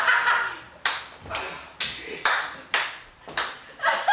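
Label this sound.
clapping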